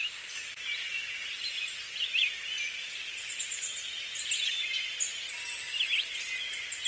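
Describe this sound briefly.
A chorus of songbirds: many short chirps overlapping with bursts of fast, high trills, over a steady hiss.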